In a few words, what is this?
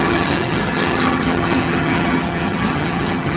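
mechanical drone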